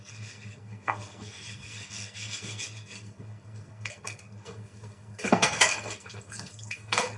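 Cooking oil poured into a hot kadai with a soft hiss, followed about five and a half seconds in by a loud clatter of kitchen utensils and a lighter knock a second and a half later.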